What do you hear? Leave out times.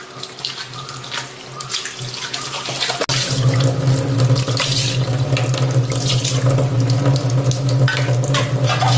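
Tap water running into a stainless steel sink and splashing as a steel cup is swished through it to rinse the basin.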